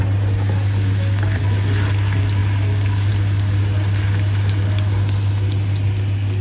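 Breaded onion rings deep-frying in hot oil: a steady sizzle and bubbling with many small crackles, over a low steady hum.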